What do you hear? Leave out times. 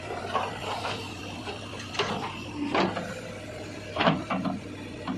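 JCB 3DX backhoe loader working its digging arm and bucket of soil: a low steady engine hum under a run of sharp knocks and clicks.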